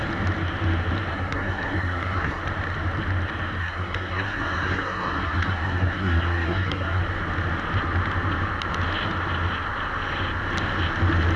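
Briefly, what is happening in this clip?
Honda CBR250 motorcycle ridden along a road: a steady low engine drone under wind rushing over the microphone.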